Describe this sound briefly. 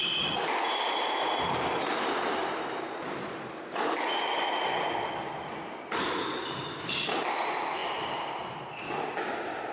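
A squash rally.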